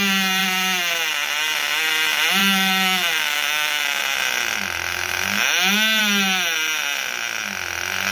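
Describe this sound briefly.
Cox Medallion .049 two-stroke glow engine on a small free-flight model running at high speed.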